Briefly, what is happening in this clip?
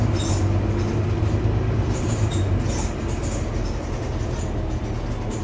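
Mercedes-Benz Citaro C2 Hybrid city bus standing with its engine idling, a steady low hum, with scattered light clicks over it.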